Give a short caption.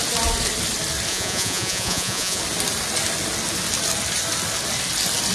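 Fish and crayfish tails sizzling on a gas grill's flat hotplate: a steady, even hiss.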